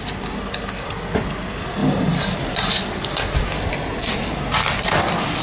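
Scissors snipping a plastic snack wrapper, a few faint cuts. From about one and a half seconds in, louder crinkling and sharp clicks as the wrapper is handled on a plastic plate.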